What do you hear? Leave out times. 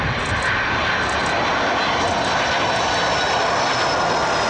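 Twin-engine widebody jet airliner on final approach, its engines giving a steady rushing noise with whining tones that slide down in pitch as it passes.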